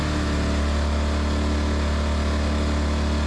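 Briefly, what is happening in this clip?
Woodmizer LT40 sawmill's engine running steadily.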